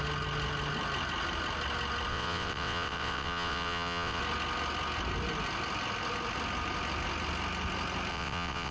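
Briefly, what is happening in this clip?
Pickup-based work truck's engine idling steadily.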